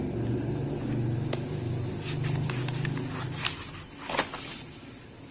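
A spiral-notebook paper page being turned by hand, rustling and flapping in a cluster of short sounds about two to four seconds in, the loudest near the end. Under it runs a low, steady hum that fades out about two-thirds of the way through.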